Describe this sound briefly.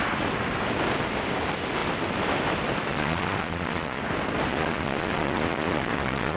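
Wind buffeting the microphone of a camera on a moving snowmobile, with the snowmobile's engine and track running underneath at speed.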